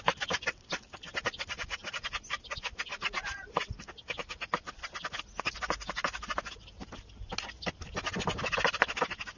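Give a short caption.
Chef's knife cutting raw beef into pieces on a wooden cutting board: a fast, busy run of knocks and taps of the blade against the board.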